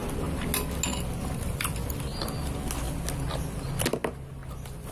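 Metal spoon clinking against a glass bowl several times during eating, over a steady low hum.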